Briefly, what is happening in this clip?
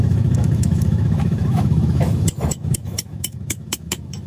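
Hammer blows on a steel drift driving a taper roller bearing race in a flanged steel bearing housing.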